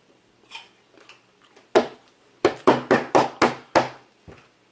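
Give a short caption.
A sharp knock.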